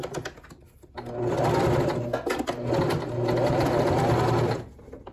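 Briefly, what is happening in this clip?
Electric domestic sewing machine stitching fabric binding onto terry cloth. It runs in two bursts.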